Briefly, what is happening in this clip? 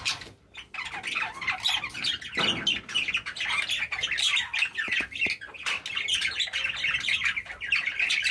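Budgerigars chattering.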